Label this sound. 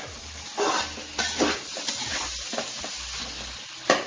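frying food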